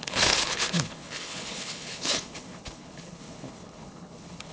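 Plastic bag and paper towel rustling as a paper towel is pulled out, in two bouts, the longer one in the first second. A few sharp clicks near the end.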